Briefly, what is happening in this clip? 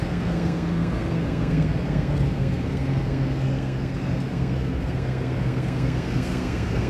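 A low mechanical engine drone over steady outdoor background noise.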